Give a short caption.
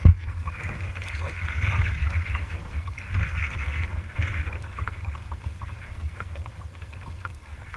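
Kayak moving across choppy water: paddle splashes and water lapping at the hull over a steady low wind rumble on the microphone.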